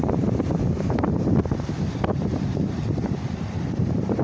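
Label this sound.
wind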